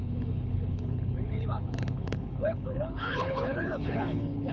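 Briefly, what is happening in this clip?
Vehicle engine running steadily as the car drives, heard from inside the cabin.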